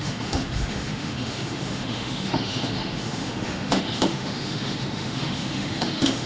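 Steel spoon stirring and scraping in a stainless steel pot of thickening finger millet porridge, with several light clinks of the spoon against the pot.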